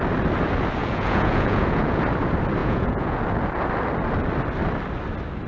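Loud, steady rush of airflow on the microphone of a camera mounted on a hang glider in flight, with no tones in it.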